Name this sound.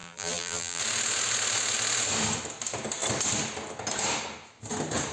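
impact wrench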